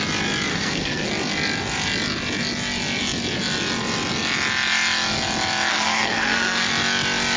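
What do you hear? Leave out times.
Holden VK Commodore's V8 engine held at high revs through a burnout, the revs rising and falling, with the rear tyres spinning and smoking on the bitumen.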